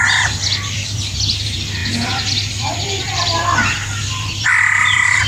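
Two loud, harsh bird calls, each under a second and about five seconds apart, over steady chirping of smaller birds.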